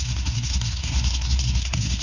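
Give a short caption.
2009 Cadillac CTS-V's supercharged 6.2-litre V8 cold-starting: a brief crank.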